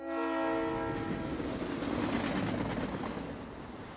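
A train horn sounds a steady chord of several notes for about two seconds, then fades into the running noise of a moving train.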